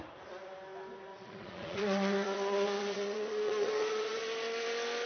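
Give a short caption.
The Lola T92/10 Group C car's 3.5-litre naturally aspirated Judd GV10 V10 at full throttle.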